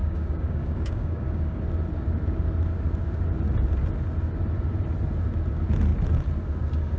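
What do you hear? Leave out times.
A car driving along a paved road, heard from inside the vehicle: a steady low rumble of tyres and engine, with the engine hum slowly rising and falling as the speed changes.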